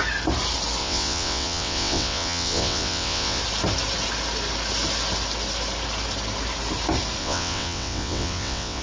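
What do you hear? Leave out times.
Pigeon bhuna cooking down in a metal pot: the thick curry sauce sizzles steadily while a wooden spatula stirs it, knocking and scraping against the pot now and then.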